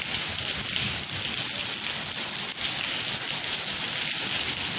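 Steady rain falling on wet paving: an even hiss.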